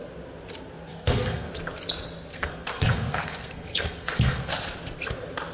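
Table tennis rally: the ball clicking sharply off the rackets and the table in a quick, uneven string of knocks.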